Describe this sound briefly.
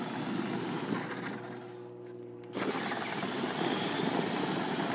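Battery-powered Ford ride-on toy pickup truck running: its electric drive motors and gearboxes whir and its hard plastic wheels rumble on the asphalt.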